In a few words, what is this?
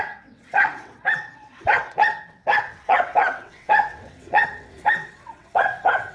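milking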